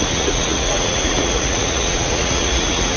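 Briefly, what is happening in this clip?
Steady rushing noise of heavy rain and running water.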